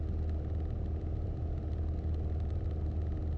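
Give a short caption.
Steady, loud drone of a Piper PA-28's piston engine and propeller in flight, heard inside the cabin.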